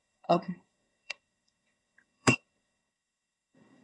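A brief spoken sound about half a second in, then two sharp clicks a little over a second apart, the second one louder with a short ring.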